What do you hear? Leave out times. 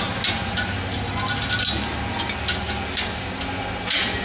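Metal frame strips and bolts clinking and knocking together as the strips are fitted and bolted by hand: a handful of irregular, sharp metallic clicks.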